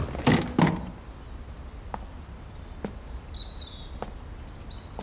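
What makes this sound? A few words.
thumps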